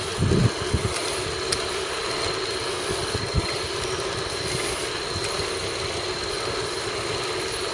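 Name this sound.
wind noise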